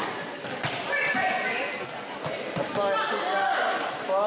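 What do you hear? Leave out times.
A basketball game in a gym that echoes: the ball dribbles on the hardwood floor, sneakers squeak in short high chirps, and players and spectators shout and call out all the way through.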